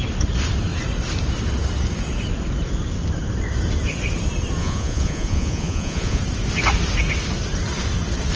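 Low rumble of wind and walking noise on the camera's microphone during a walk on grass, with a few short, faint bird chirps: one near the start, one about four seconds in and a couple about seven seconds in.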